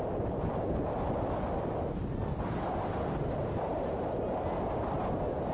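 Steady wind noise on the microphone.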